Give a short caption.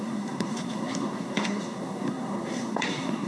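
Tennis rally on a hard court.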